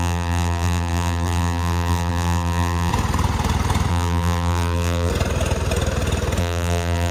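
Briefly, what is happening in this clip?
Diesel engines of a John Deere tractor and a Ford 3600 tractor running hard under load in a tug-of-war, chained back to back.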